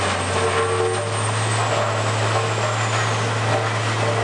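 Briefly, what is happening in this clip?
Peterson 5710C horizontal grinder running under load, its diesel engine droning steadily while logs feed into the grinding drum.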